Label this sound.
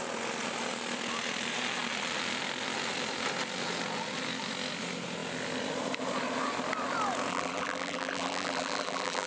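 go-kart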